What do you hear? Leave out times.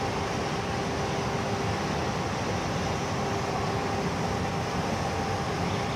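CNC diamond edge-grinding machine for car glass running its cycle: a steady spindle whine over a loud, even grinding and machinery noise.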